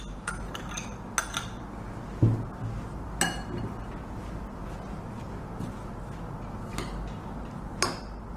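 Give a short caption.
Metal utensil clinking against a salad bowl while tossing parsley salad.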